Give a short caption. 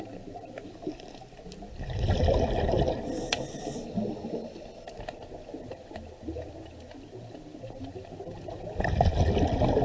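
A scuba diver breathing, heard underwater.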